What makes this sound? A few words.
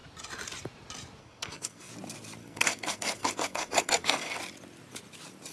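scraping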